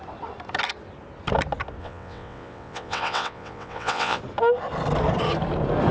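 Metal hasp and clip on a wooden coop door rattling and clinking in several quick bursts as it is unlatched, then a short squeak a little after four and a half seconds in as the door swings open, followed by a busy din of chickens clucking and squawking.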